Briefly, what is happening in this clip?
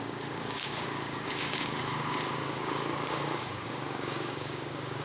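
Outdoor background noise with a steady hiss and scattered sharp crackles and clicks.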